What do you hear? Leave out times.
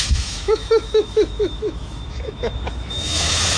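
Propane-fired Burgess insect fogger, loaded with mineral oil, puffing out fog with a loud hiss in several spurts.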